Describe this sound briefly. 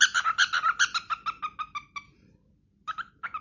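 Six-month-old cockatiel singing.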